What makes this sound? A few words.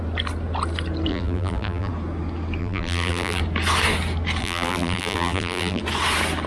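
bait mixing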